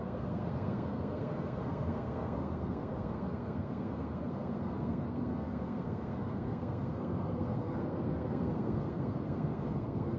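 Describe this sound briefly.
Double-stack intermodal container train rolling past: a steady rumble of wheels on rail.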